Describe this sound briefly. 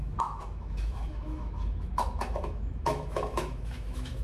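A series of light knocks and clicks of toiletry containers being handled and set down on a shelf.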